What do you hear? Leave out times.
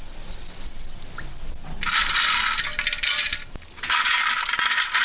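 Metal jewellery (gold chains, bangles and strings of beads) clinking and rattling in the hands, alongside water pouring and splashing. Two spells of rushing, pouring noise come first.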